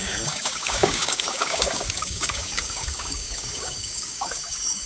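Small wooden boat being paddled by hand: a wooden paddle dips and swishes through the water, with scattered short knocks against the hull.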